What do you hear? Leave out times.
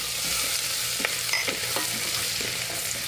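Garlic frying in butter and olive oil in an Instant Pot's steel inner pot on sauté, sizzling while it is stirred with a wooden spoon that clicks against the pot.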